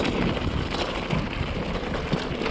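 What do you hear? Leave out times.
Mountain bike riding over a trail, with wind buffeting the action camera's microphone and many small clicks and clatters from the bike over rough ground.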